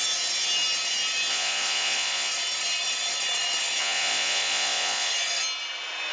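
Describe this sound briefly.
Evolution R255SMS sliding mitre saw's motor spinning up with a rising whine.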